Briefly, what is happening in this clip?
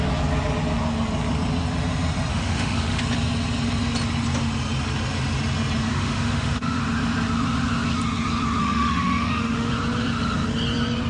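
Chevrolet C10 drift truck's 6.0-litre V8 running and being revved, its pitch rising and falling several times.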